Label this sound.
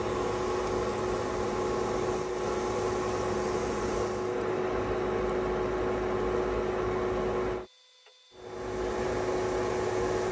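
motor hum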